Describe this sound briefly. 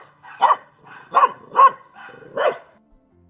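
Dog barking.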